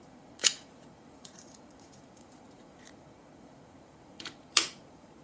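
Snap-on lid of a small plastic slime barrel being pried off with a sharp plastic click about half a second in, then a second sharp plastic click near the end, with fainter taps and handling between.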